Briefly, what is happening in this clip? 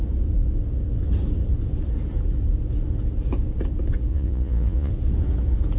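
Steady low rumble and hum of room ventilation in a large training room, with a few faint soft clicks and rustles as socks are pulled onto a manikin's feet.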